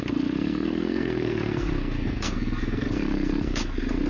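Apollo RFZ 125cc pit bike's single-cylinder four-stroke engine revving up and down under throttle. From about two seconds in, sharp clicks and clacks join it.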